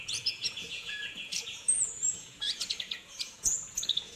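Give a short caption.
Chestnut-capped thrush singing continuously.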